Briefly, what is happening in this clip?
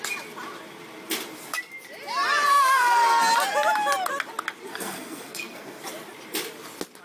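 Sharp knocks of balls in a batting cage.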